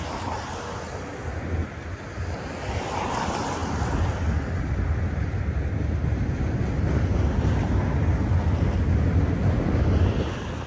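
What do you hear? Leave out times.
Freight train's autorack cars rolling by on the rails.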